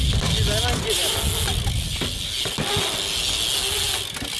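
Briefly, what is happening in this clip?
A BMX bike riding on concrete ramps: tyres rolling, the rear hub's freewheel ticking and buzzing while coasting, and several sharp knocks from wheels landing or striking ramp edges.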